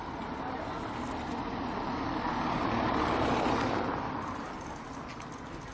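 A car driving past on the street, growing louder to a peak a little past the middle and then fading away.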